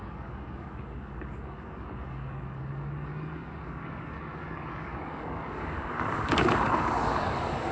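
Roadside outdoor background of distant road traffic rumble, with a low steady engine hum for a couple of seconds in the middle and a louder rough rush of noise swelling up near the end.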